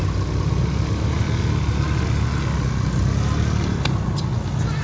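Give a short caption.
Steady low rumble of outdoor background noise.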